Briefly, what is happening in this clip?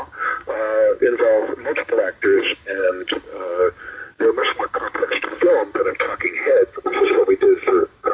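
Continuous speech with a narrow, phone-like sound, lacking both deep bass and high treble.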